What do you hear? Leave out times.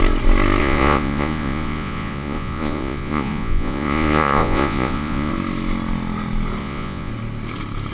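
Dirt bike engine revving hard as it is ridden over a motocross track, its pitch rising and falling again and again with throttle and gear changes.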